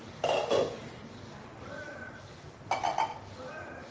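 Cookware clinking and knocking in two short bursts, about half a second in and about three seconds in, with low room noise between.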